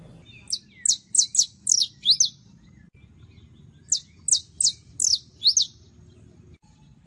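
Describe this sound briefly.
Saffron finch (Sicalis flaveola) singing: fast runs of short, high chipping notes.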